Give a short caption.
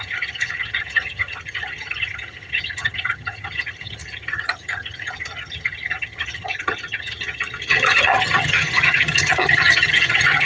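Chicken pieces deep-frying in hot oil: a steady sizzle thick with fine crackles and pops.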